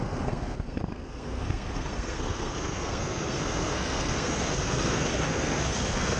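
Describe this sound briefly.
Honda Varadero motorcycle riding along a gravel road: wind buffeting the microphone over the engine's steady run and tyre noise.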